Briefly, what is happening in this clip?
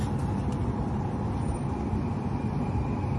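Inside a JR Yamanote Line electric train in motion.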